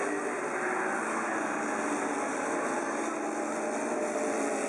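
Honda GX31 31 cc single-cylinder four-stroke petrol engine of a 1:6 scale Stuart tank model, running steadily as the model drives, its pitch drifting slightly.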